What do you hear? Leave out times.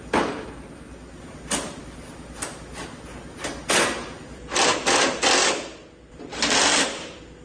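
Cordless impact driver running a socket in repeated short bursts as it drives and tightens bolts on a tractor's front bumper mounting.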